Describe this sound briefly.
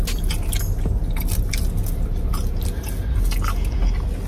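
Close-up chewing and biting of fried chicken wings, a run of small irregular crunches and mouth noises.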